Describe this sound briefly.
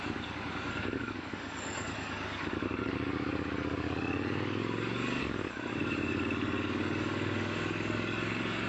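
Triumph Scrambler 1200 XC's 1200 cc parallel-twin engine running under way, its note rising and falling several times with throttle and gear changes, over steady road and wind rush.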